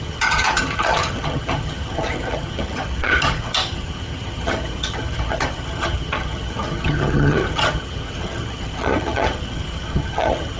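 Screwdriver working the screws of a PC case's rear expansion-slot brackets: scattered light metal clicks and ticks, the sharpest about three seconds in.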